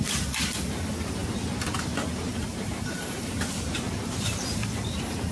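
Slingshot shots: sharp snaps as the band is released, three in quick succession in the first second and two more about two seconds in, over a steady low rumble of open-air background.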